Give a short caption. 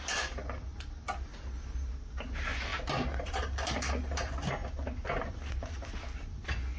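Handling noises on a homemade steel wood stove: scattered clicks, taps and short rustles as its door, latches and window frames are touched and the front door is swung open, over a low steady hum.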